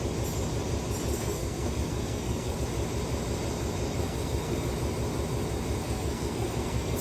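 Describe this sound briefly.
Diesel passenger train standing at the platform, its engine running with a steady low rumble.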